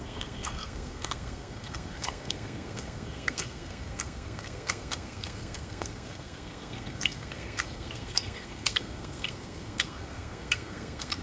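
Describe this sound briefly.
Close-up chewing and biting of crispy fried tokay gecko.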